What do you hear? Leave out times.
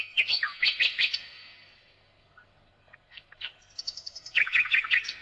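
Common nightingale singing: about seven separate phrases of rapid repeated notes and trills, with short pauses between them.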